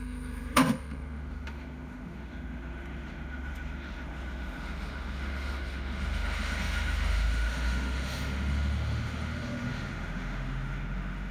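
Hot air blower running with a steady hum and low rush of air, used to heat the phone's back panel and soften its adhesive. One sharp click about half a second in.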